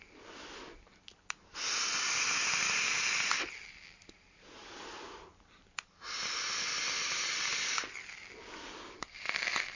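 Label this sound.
vape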